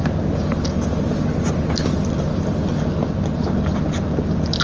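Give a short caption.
Close-up eating sounds of people chewing a beef stew with rice: wet chewing, lip smacks and small mouth clicks scattered through, over a steady low hum.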